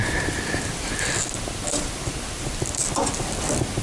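A segmented link V-belt being worked by hand onto the pulleys of a thickness planer: scattered light clicks and clacks of the belt links, the loudest about two and three seconds in.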